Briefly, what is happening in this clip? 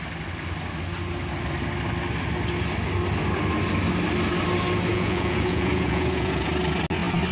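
CC204-class diesel-electric locomotive drawing near and passing close, its diesel engine running with a steady low drone that grows louder as it nears.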